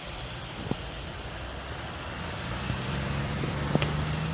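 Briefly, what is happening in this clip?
Toyota Land Cruiser 100-series engine pulling hard up a steep snowy slope.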